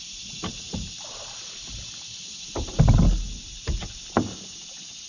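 Knocks and clunks on a bass boat's bow deck as the bow-mount trolling motor is lifted and stowed, the loudest a heavy thump about two and a half seconds in, with a few lighter knocks around it.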